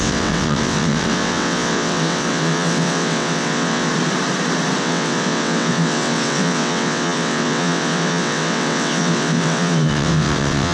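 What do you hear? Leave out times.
Steady rush of water spilling through a dam's gates.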